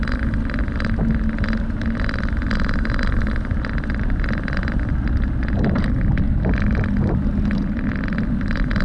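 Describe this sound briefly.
Bicycle riding along an asphalt trail: steady tyre and wind noise with a low rumble on the microphone, and scattered clicks and rattles over bumps in the pavement.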